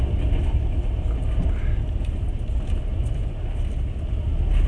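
Passenger train running along the track, a steady low rumble of wheels on rails heard from inside the carriage.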